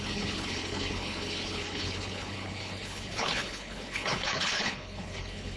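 Mini excavator's diesel engine running steadily, with a few sharp knocks about three seconds in and twice more a second later as the bucket works the trench.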